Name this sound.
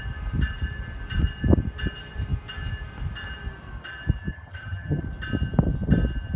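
train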